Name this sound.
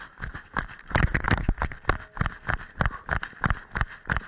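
footsteps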